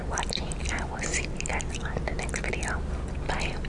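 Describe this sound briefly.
A person chewing and eating close to the microphone, with many sharp wet mouth clicks and soft whispering.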